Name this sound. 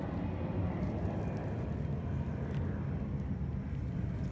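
engine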